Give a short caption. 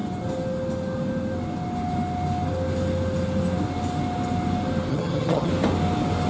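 Diesel multiple-unit trains running past on the station tracks.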